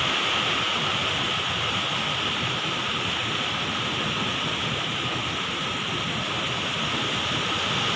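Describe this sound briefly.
Floodwater pouring over a reservoir spillway weir: a steady, loud rush of churning water.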